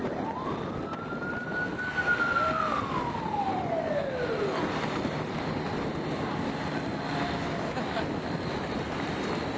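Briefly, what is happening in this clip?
Emergency vehicle siren: a rapid yelp.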